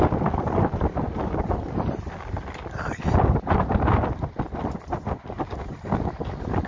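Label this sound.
dog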